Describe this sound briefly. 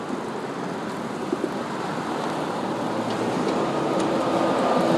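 Road traffic on a multi-lane city street, cars driving past.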